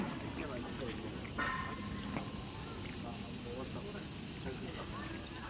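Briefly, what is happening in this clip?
Steady, high-pitched chorus of insects.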